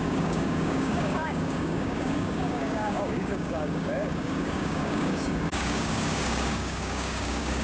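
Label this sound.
boat engine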